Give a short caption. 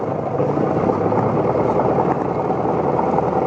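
A car being driven, its engine and tyre noise making a steady drone that shifts slightly a couple of times.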